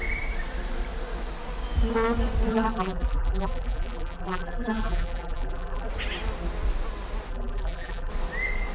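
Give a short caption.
Yellow-rumped caciques calling at a nest hole.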